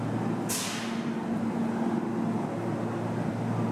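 A JR West 521 series electric train standing at the platform, its equipment giving a steady low hum. Just under a second in comes one short, sharp hiss of released air.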